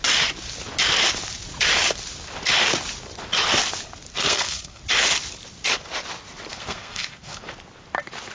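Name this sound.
snow shovel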